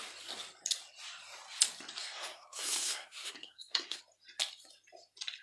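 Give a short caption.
Close-up wet chewing and mouth sounds of eating boiled meat sausage, with irregular sharp clicks from a knife slicing the sausage on a wooden board.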